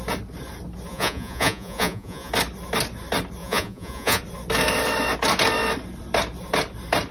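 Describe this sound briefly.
Desktop printer printing a page.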